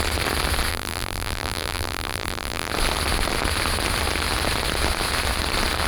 Zhonggua Rd., 桃米里 Puli Township - Walking in the rain
Walking in the rain, The sound of water streams, Traffic Sound, Cicadas cry